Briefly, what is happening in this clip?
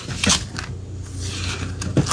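Paper pages of a small printed catalog being handled and turned.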